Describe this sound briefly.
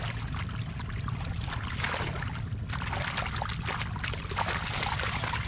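Splashing and sloshing in shallow muddy water as a man wades and grabs fish by hand.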